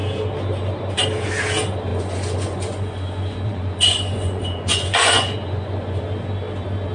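A few short rustling and scraping handling noises, the loudest about five seconds in, over a steady low hum.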